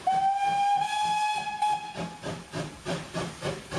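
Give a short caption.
Steam locomotive working a goods train past.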